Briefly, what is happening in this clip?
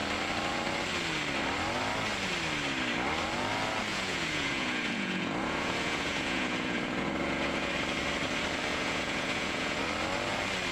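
Small two-stroke brush-cutter engine driving a homemade outboard propeller.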